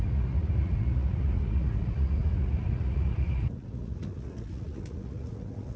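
Taiwan High Speed Rail 700T train running at speed, heard inside the passenger car as a steady low rumble with a faint high whine. About three and a half seconds in it drops abruptly to a quieter cabin hum, with a few faint clicks.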